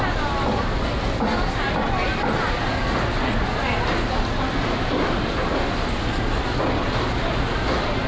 內新市場, Dali Dist., Taichung City - Walking in the market
Walking in the market, vendors peddling, Binaural recordings, Sony PCM D100+ Soundman OKM II